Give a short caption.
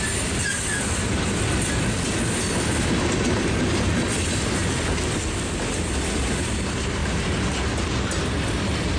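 Freight cars of a mixed freight train rolling past, a continuous rumble and wheel clatter on the rails.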